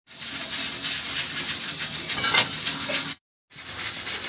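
Pressure cooker at full pressure, steam hissing steadily from its weight valve as the weight jiggles and rattles. The hiss is broken by two short silences.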